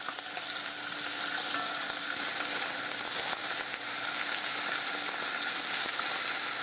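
Chopped vegetables and garlic sizzling steadily in hot oil in a pot, stirred now and then with a wooden spoon.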